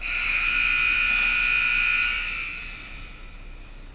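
Ice rink scoreboard buzzer sounding one loud, steady, high blast of about two seconds, ringing on briefly in the arena as it fades.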